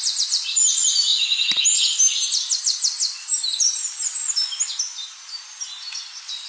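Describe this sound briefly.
Birds singing.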